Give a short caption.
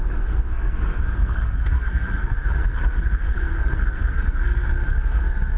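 Go-kart engine running at speed, heard from the driver's seat, its pitch rising along the straights and falling back into the corners, over a heavy low rumble of wind on the microphone.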